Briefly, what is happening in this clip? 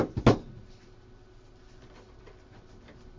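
Stiff card-stock 8x10 photo envelopes being handled and set down on a tabletop.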